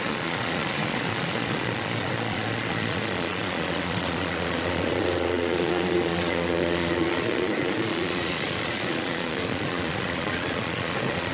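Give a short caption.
Steady roar of a blowtorch flame heating a soldering iron for radiator soldering, over a low droning hum that shifts in pitch a few times.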